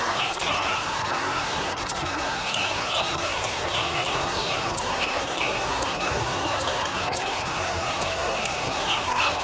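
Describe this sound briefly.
Birds calling and chattering in scattered bursts over a faint, steady distant city hum.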